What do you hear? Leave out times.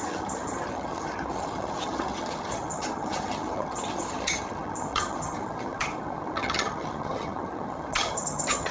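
Irregular light clicks and knocks of a screwdriver and hammer against the aircon condenser's pipe fitting and a sensor's plastic plug as it is pried to unplug it. A few short high squeaks come in between.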